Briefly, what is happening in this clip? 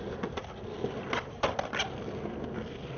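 Skateboard wheels rolling over rough, cracked concrete, with sharp clacks of the board hitting the ground scattered throughout.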